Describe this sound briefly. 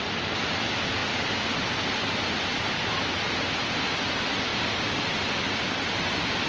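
Running stream water.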